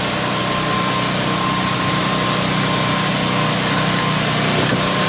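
A steady low engine hum under an even hiss, with a few faint clicks near the end.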